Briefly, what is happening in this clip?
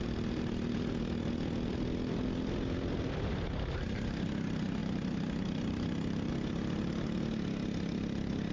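Racing kart engine running hard, its pitch rising and falling as it works through corners.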